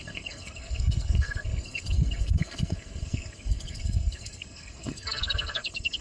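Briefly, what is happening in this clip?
Indian peafowl calling: a few short calls.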